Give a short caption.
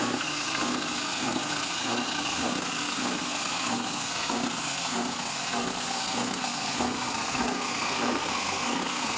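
Scania R620's V8 diesel engine running steadily with an even pulsing.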